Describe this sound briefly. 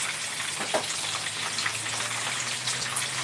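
Food frying in oil in a pan on the stove: a steady sizzle full of fine crackles, with a few sharper pops.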